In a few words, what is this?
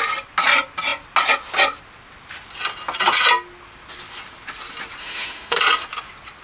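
trowel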